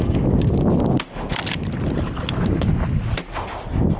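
Duck hunter's shotgun fired twice at ducks passing overhead, two sharp reports about two seconds apart, over steady wind buffeting on the microphone.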